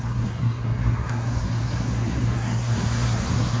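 Steady low mechanical hum, unchanging throughout, with faint outdoor background noise.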